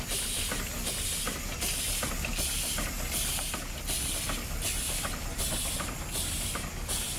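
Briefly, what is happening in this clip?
20th Century steam traction engine running slowly while warming up.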